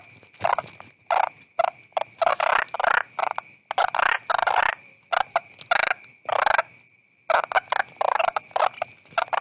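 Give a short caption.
Frogs and toads calling in quick runs of short, rattling croaks, broken by brief pauses, over a faint steady high-pitched tone.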